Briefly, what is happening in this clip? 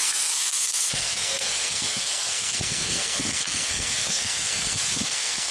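Steady high-pitched hiss of rural outdoor ambience.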